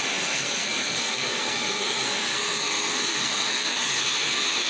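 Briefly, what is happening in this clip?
Märklin mini-club (Z scale) model trains running on the layout's track: a faint steady hiss and whir of small motors and wheels.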